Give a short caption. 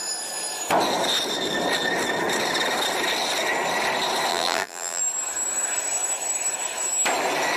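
Homemade turbojet engine on a jet go-kart running.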